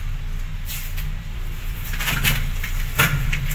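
Scattered scrapes and light knocks of cement mortar being worked by hand onto bricks, with one sharp knock about two and a half seconds in, over a steady low hum.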